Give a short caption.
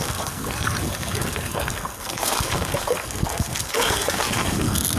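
Wind buffeting the microphone in uneven gusts over the steady rush of river water.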